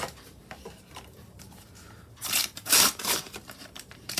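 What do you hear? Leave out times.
A Panini sticker packet being torn open, its wrapper crinkling.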